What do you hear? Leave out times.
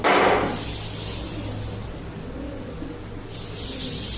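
Chalkboard duster scrubbing over a chalk line in short rubbing passes.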